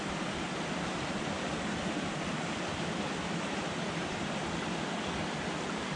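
Water rushing steadily through an old dam: an even hiss of spilling water without breaks.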